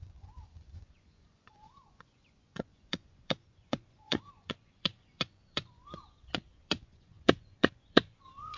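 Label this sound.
machete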